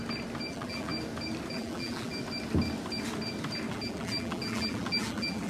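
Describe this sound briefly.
Motorized treadmill running at full speed: a steady motor hum with a repeating high-pitched pulsing tone, and no bearing noise now that the motor's bearing has been replaced.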